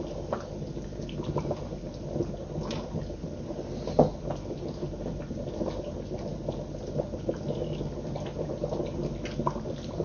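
Wooden spoon stirring a steaming pot of rice and beef in broth: a low, wet sloshing with scattered light clicks of the spoon against the pot, one sharper knock about four seconds in.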